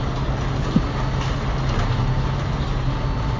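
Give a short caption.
Cummins L9 Euro 6 diesel engine of an ADL Enviro500 MMC double-decker bus, heard from on board.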